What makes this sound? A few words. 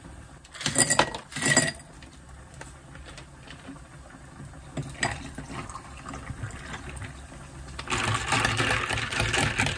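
frying pan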